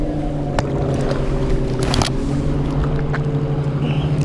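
Motorboat engine running with a steady hum, with a few light clicks along the way.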